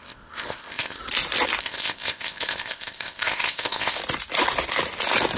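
Crisp rustling and crinkling of a stack of Panini Prizm trading cards being handled and shuffled, many quick scratchy clicks that grow loudest near the end.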